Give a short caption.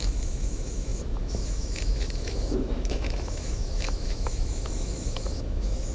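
Aerosol spray-paint can hissing in long strokes against a train's metal side, with several short breaks where the nozzle is let go.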